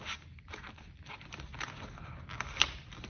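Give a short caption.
Clear plastic binder sheets and envelopes rustling and crinkling as they are handled and flipped.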